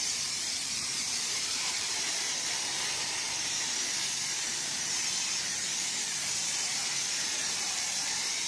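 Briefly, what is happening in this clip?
Self-service car wash foam lance spraying active foam onto a car.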